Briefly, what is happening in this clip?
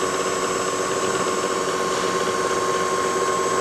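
Lagun vertical milling machine running steadily, its 1/4-inch end mill cutting a slot through a block of white plastic: an even mechanical hum and whine of several steady tones.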